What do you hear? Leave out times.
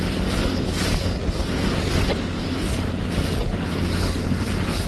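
Wind buffeting the microphone on the water, a continuous fluttering rush over a steady low drone.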